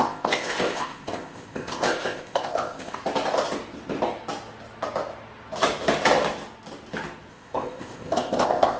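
Plastic sport stacking cups clacking and sliding against each other and a stacking mat during a cycle stack, a fast run of clatter in bursts with short pauses between sequences.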